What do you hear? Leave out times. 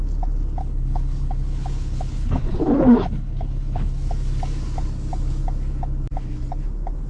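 Cabin noise of a 2021 Toyota RAV4 Hybrid driving on a snow-covered road.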